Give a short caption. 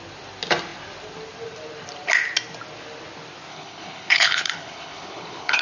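Duck egg being cracked into a glass bowl.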